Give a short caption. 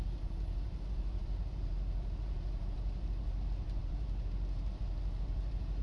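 A truck's engine and road noise hold a steady low drone.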